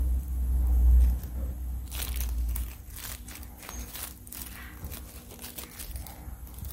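Crinkling and rustling of a plastic food box as fingers handle the pastries, with scattered crackles and clicks about two to four seconds in. A low rumble of hands rubbing on the phone's microphone is the loudest sound for the first three seconds.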